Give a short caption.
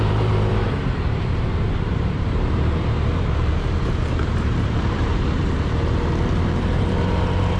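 Motorcycle engine running while riding, with steady wind and road noise.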